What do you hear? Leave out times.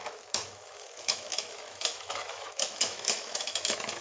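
Two Beyblade Burst spinning tops clashing in a plastic stadium bowl: rapid, irregular clicking and clattering as they strike each other and the bowl wall.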